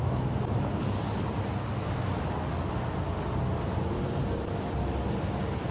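Steady outdoor rushing noise with a low rumble underneath, unbroken throughout.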